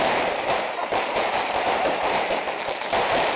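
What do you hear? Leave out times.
Dense fireworks barrage: firecrackers and rockets going off in rapid, near-continuous loud bangs and crackling, with no pause.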